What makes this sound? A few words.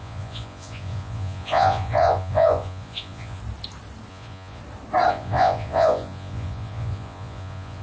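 dog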